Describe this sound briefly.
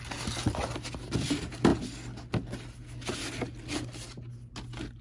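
Paper rustling and crinkling as stacked papers and cards are lifted and leafed through.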